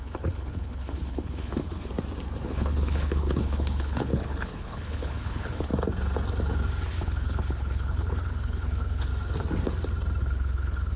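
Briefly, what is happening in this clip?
4x4 crawling along a rough, narrow green lane: a steady low engine and drivetrain rumble with scattered knocks and clunks.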